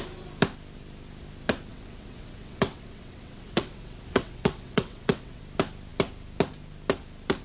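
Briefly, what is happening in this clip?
Boxing-glove punches landing.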